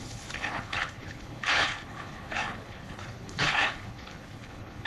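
Tarot cards being drawn and laid down on a table, with the deck handled: a few short, soft slaps and rustles, the sharpest a little after the middle.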